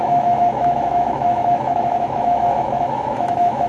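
Morse code (CW) from a Yaesu FTDX101MP receiver's speaker: a single steady mid-pitched tone keyed on and off in dots and dashes, over narrow-filtered band hiss. It is the DX station PJ2/K5PI sending its call, which ends with JA, meaning it is calling for Japanese stations only.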